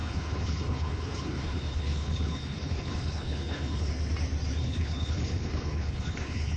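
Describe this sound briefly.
Twin WDG4 (EMD GT46MAC) diesel locomotives accelerating a loaded goods train: a loud steady engine drone with a high turbocharger whine.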